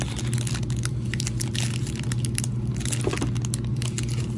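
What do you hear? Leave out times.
Foil wrapper of a Panini Prizm Draft Picks trading-card pack crinkling and tearing as it is peeled open along its seam, with scattered sharp crackles.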